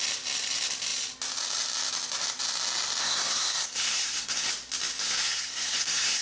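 Lincoln Electric 125 HD flux-core arc welder, fed with .035 wire, running a weld that joins a stainless steel pipe to a mild steel tailpipe. The arc makes a steady, loud crackling sizzle, broken off briefly a couple of times.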